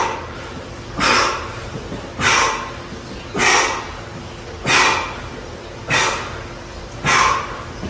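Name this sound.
breathing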